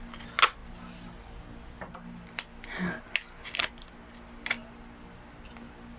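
Clear plastic takeout container being opened and handled: about seven sharp plastic clicks and crackles spaced irregularly over the few seconds.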